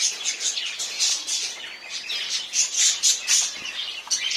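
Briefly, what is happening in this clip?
Caged domestic pigeons.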